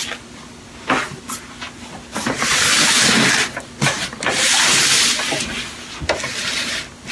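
Rubbing and scraping of a car seat cover and seat, with a few light knocks and two longer swells of rubbing about two and a half and four and a half seconds in, as the cover's straps are pushed through behind the seat and the seat is turned around on the bench.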